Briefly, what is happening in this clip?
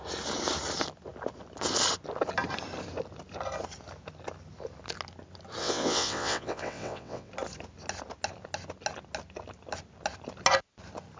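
Close-miked eating: chewing and crunching of spicy black-bean instant noodles with green onion kimchi and fried egg, with many small mouth and chopstick clicks and several louder slurps of noodles. Chopsticks stir and scrape the last noodles in the metal pan.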